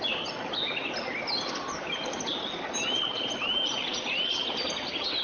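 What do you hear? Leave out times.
Songbirds chirping and singing busily throughout, over the steady splashing of a small forest stream pouring over a little drop into a pool.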